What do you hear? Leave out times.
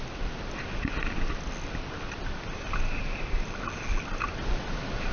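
Sea water lapping and splashing against a small boat's hull.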